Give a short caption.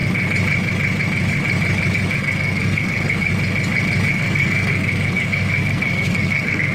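Toyota 1C four-cylinder diesel engine idling steadily, a low running note with a steady high whine over it.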